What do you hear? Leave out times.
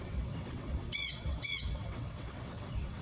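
Jandaya parakeets calling.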